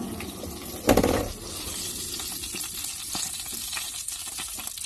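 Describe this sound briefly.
Seasoned chicken thighs sizzling in an air fryer: a steady high hiss dotted with many small pops.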